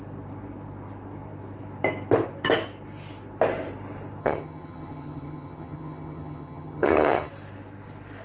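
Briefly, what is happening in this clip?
Cut-glass bowls clinking and knocking as they are picked up and set down on a wooden table: scattered sharp clinks, a few in quick pairs.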